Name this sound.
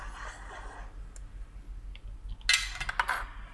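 hot air station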